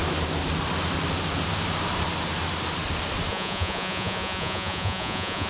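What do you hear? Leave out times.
Small bulldozer's diesel engine idling steadily, with heavy wind noise on the microphone over it.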